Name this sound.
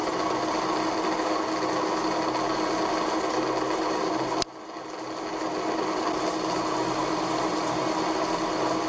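lathe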